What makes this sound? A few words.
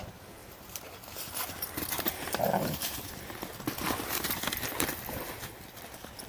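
footsteps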